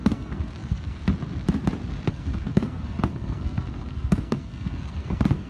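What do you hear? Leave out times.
Aerial fireworks display: many shells bursting one after another, with overlapping sharp bangs, deep booms and crackle from the bursts.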